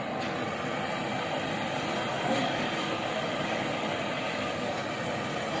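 Handheld gas-canister torch burning steadily, its flame held on a copper joint while brazing a refrigerator compressor's discharge line.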